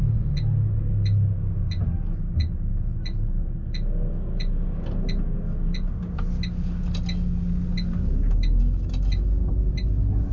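2005 Volvo B12B coach's 12-litre six-cylinder turbo diesel running at low speed, heard from the driver's seat, with the turn indicator ticking steadily about one and a half times a second.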